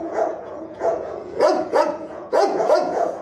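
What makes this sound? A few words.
dog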